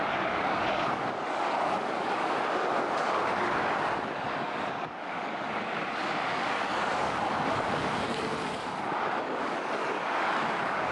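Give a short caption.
Steady motorway traffic, with the tyres and engines of lorries and cars passing below.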